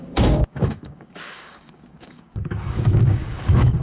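Loading gear into a van: a sharp, loud thud about half a second in and a lighter knock just after, then rustling and the bumping and scraping of a plastic storage tote being shoved into place among the cargo, with two more thuds near the end.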